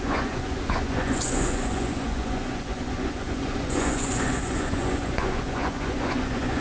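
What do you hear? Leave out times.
A dense metal spring, jerked from both ends, slides and rattles on a hard tiled floor.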